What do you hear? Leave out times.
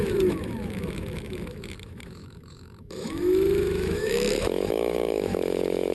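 Twin propeller motors of an RC model plane, heard up close from a camera on the plane while it sits on pavement.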